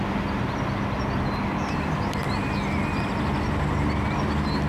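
Outdoor town ambience: a steady low hum with birds chirping now and then.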